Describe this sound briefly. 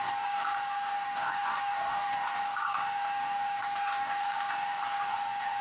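A steady high whine with light clicks and taps scattered through it, from small plastic and metal parts of a drone frame being handled and unscrewed.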